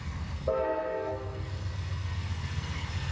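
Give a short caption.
Amtrak GE Genesis diesel locomotive sounding its chime horn in the grade-crossing pattern.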